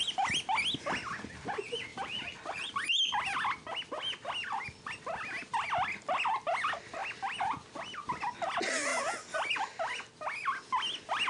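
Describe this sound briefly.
Guinea pigs squeaking while being tickled and petted.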